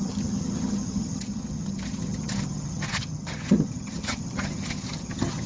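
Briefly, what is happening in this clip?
Rustling, crinkling and clicks of camouflage chest waders being handled and pulled from an SUV's cargo area.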